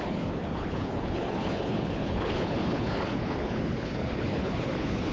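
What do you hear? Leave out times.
Surf washing onto the beach, heard as a steady rushing noise with wind buffeting the microphone.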